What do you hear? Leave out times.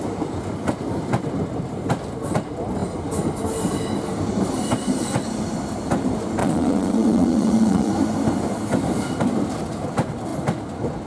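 A train running past on the rails: a long run of wheel clicks over the rail joints.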